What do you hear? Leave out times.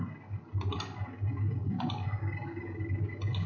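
About half a dozen faint computer mouse clicks, spread out over near-silent room tone.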